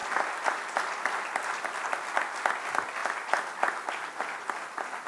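Audience applauding, many hands clapping at once, the applause slowly dying down.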